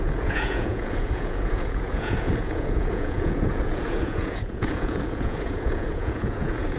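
Wind rushing over a GoPro action camera's microphone while mountain biking, a steady low rumble.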